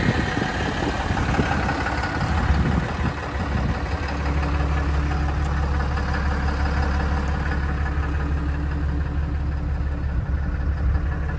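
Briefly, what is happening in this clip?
A 2011 Ram 5500's 6.7-litre Cummins turbo-diesel idling steadily.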